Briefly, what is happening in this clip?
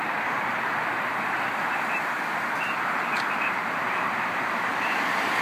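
Steady road traffic noise, an even rushing hum with no single vehicle standing out, with a few faint short chirps over it.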